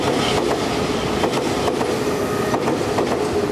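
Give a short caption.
Nankai 11000 series limited express train passing through a station at speed, its wheels clattering over rail joints.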